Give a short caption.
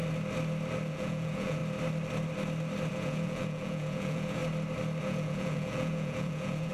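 Engines of a 35-foot Lightning performance boat running steadily at high speed, a constant drone with the rush of wind and churning water beneath it.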